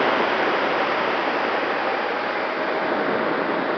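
Steady rush of airflow over the onboard camera of an Avionik B-08 F5B glider in fast flight, growing a little quieter over the first couple of seconds.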